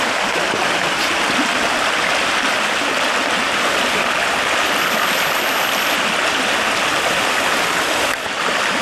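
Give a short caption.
Forest mountain stream rushing and gurgling over rocks.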